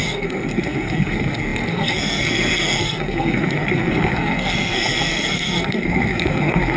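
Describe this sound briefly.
Muffled underwater noise heard through a camera housing.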